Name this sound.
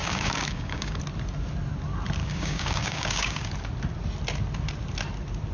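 handling noise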